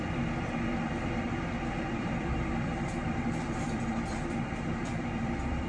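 Steady mechanical hum with an even rushing noise, unchanging throughout.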